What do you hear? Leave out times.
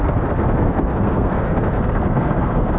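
Wind buffeting a GoPro's microphone while a slalom windsurf board planes fast over choppy water, a loud steady rush.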